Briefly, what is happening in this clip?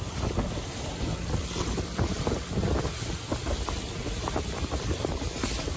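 Wind buffeting the microphone over the wash of choppy waves against the boat.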